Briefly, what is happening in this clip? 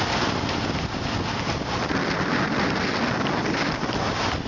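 Wind rushing over the microphone of a moving motorbike, over steady engine and road noise.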